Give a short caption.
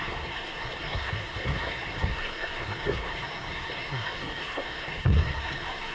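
Water lapping and sloshing irregularly against a drifting boat's hull.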